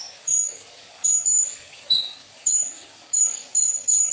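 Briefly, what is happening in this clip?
A caged kolibri ninja (Van Hasselt's sunbird) singing loudly: a long, varied run of short, high, sharp notes in quick succession.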